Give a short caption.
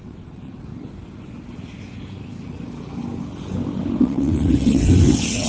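Road traffic.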